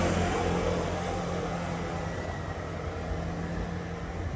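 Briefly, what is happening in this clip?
Motor scooter passing close by.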